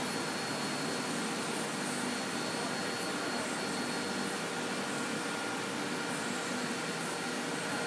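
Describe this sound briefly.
Industrial machinery running steadily: an even, loud rush of air like blowers or fans, with thin high whines held on top.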